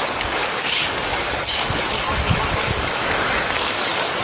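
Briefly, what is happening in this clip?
Fast river rapids rushing steadily, with repeated short splashes of water around a wading angler's legs.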